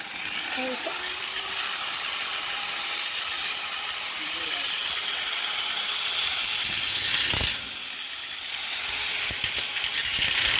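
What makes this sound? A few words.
angle grinder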